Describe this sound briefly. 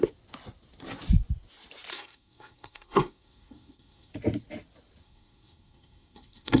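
Hands handling small plastic containers and dropping sequins, glitter stars and clay pieces onto trays of slime ingredients: scattered clicks, taps and crinkly rustles with short pauses between.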